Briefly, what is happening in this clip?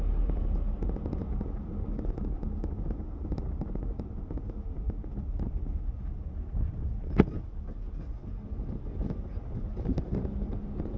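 Car driving along a paved road, heard from inside the cabin: a steady low rumble of engine and tyres.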